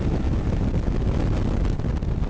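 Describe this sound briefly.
A 900-class side-by-side race car's engine, heard from inside the cockpit at racing speed. The revs drop through the corners and climb again each time it accelerates onto a straight, several times in a row, over a heavy low rumble of wind and running gear.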